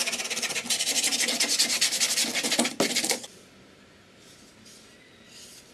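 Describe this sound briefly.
A plywood piece being hand-sanded.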